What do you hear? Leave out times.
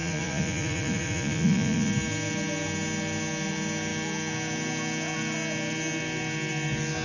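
Xion Pen rotary tattoo machine running with a steady electric hum while its needle lines a tattoo into skin.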